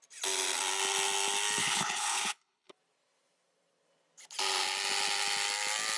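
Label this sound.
cordless drill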